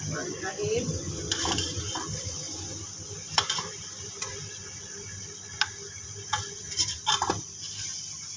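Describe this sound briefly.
A steel ladle scraping and clinking against the pressure cooker pot and a plate as fried chicken pieces are lifted out, in a dozen or so separate clinks, over the steady hiss of hot oil sizzling in the pot.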